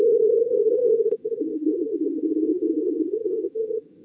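Fast Morse code (CW) from a contest practice simulator: rapidly keyed tones at a few slightly different pitches, with two stations sending over each other for a couple of seconds, above faint hiss filtered to a narrow band. The keying stops just before the end.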